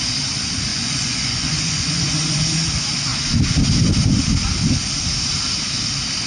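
Steady hiss of escaping steam from the JNR C61 class steam locomotive C61 2, with a louder stretch of low rumbling about halfway through.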